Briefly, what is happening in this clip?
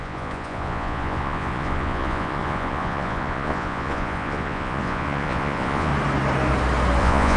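Cars passing close by on a town street.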